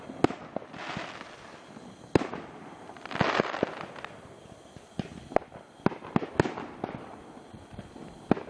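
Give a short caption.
Aerial fireworks bursting over and over in a string of sharp bangs.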